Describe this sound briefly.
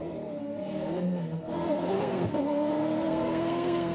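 Cross-country rally cars, among them a Toyota Hilux, accelerating hard on gravel with engines revving up and down as they pass. Three separate passes, each breaking off suddenly into the next.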